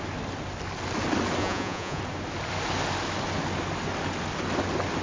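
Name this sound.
wind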